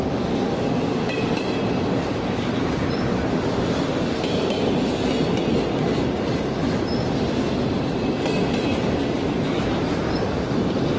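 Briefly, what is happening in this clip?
Freight train of enclosed autorack cars rolling past: a steady noise of steel wheels on the rails.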